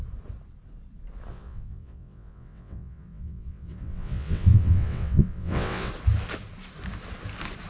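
Wind rumbling on the microphone, with rustling and a few dull thumps from about halfway through as the pilot shifts in the hang glider harness.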